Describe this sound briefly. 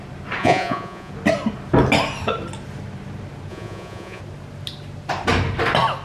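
A man coughing, gagging and clearing his throat in short bursts with pauses between, reacting to the taste of a bitter anti-chew spray he has just licked off his hand.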